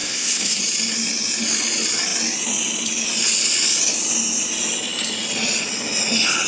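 Aerosol spray-paint can spraying in a continuous loud hiss, its tone wavering as the can moves.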